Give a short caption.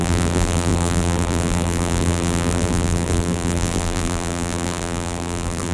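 Whitewater rapids rushing loudly and steadily around a kayak running them, with water splashing up at the camera.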